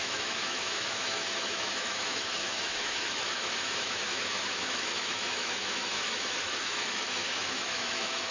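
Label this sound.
vacuum cleaner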